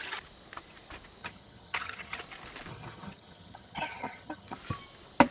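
A short splash of water poured into a steel pot, then scattered knocks and clatter with one sharp click near the end, over a steady high insect hum.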